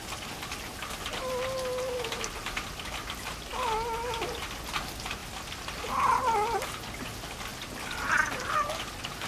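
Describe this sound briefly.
Domestic cat meowing over and over.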